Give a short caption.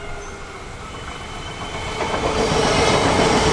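Melbourne suburban electric trains running on the line, a steady hum and rail noise with a held electric whine.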